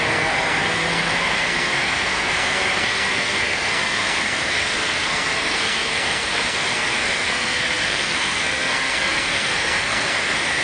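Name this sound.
car engine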